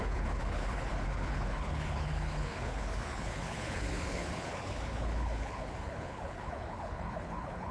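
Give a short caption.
Traffic on a wide city road: buses and cars passing close by.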